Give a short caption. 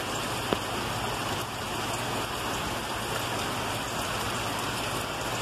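Heavy rain pouring down in a steady, dense hiss of drops splashing on wet pavement and trees.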